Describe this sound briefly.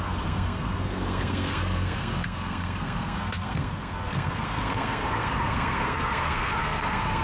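Road traffic running steadily, with irregular sharp knocks from a large knife chopping into palmyra palm fruits.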